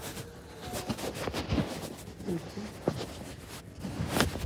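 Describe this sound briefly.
Footsteps on a wooden floor, with scattered knocks and rustles from a handheld phone being carried.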